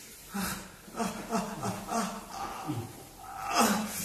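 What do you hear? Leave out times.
A man groaning and breathing hard in pain, several falling groans with sharp breaths, under a firm abhyanga oil massage meant to break up stagnant blood and swelling in his legs.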